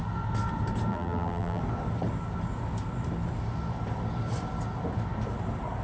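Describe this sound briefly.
Cabin noise of a Shinkansen running on the Tohoku line: a steady low rumble with a faint whine, broken by a few sharp clicks.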